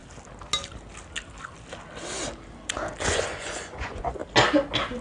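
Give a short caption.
Close mouth sounds of people eating: chewing and biting.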